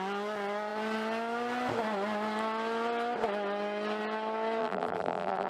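Renault Clio rally car's engine at full throttle, the pitch climbing through the gears with quick upshifts about one and a half seconds in and about three seconds in, then staying at high revs as it pulls away.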